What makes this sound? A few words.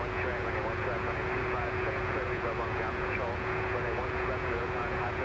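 aircraft radio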